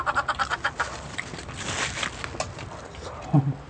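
A person's cackling laugh in a quick run of short high pulses, fading out about a second in, then a brief crackling noise around two seconds in.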